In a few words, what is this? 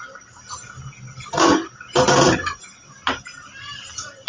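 pot lid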